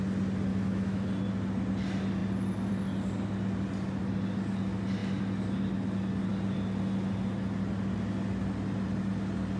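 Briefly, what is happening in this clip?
Steady low machine hum, a constant drone with no change in pitch.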